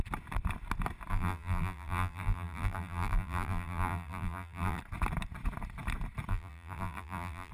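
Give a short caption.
Handling noise from a GoPro camera strapped to a running dog: a dense, irregular run of knocks and rubbing with wind rushing over the microphone.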